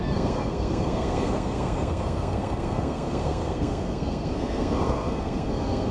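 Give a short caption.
2009 VW Tiguan's turbocharged four-cylinder engine, together with tyre and wind noise, as the SUV is driven hard through an autocross course. Engine pitch rises and falls with the corners, and a few short high squeaks come through.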